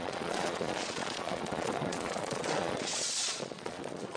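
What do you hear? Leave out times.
Consumer fireworks going off all around: a continuous din of firecracker crackle and rocket bangs.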